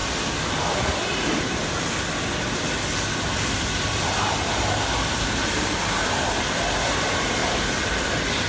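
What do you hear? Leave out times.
Steady rushing noise of a large cattle shed, with its many ceiling fans running. A faint thin whine rises a little in the later part.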